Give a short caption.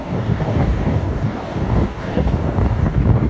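Cyclone-force wind gusting hard and buffeting the microphone.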